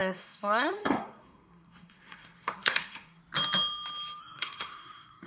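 A small desk call bell struck once about halfway through, its bright metallic ring holding for about two seconds before it fades; the bell is rung to mark a finished scratch-off challenge. Light clicks of card and paper handling come before it.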